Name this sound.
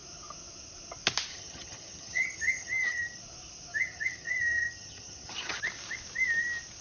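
air rifle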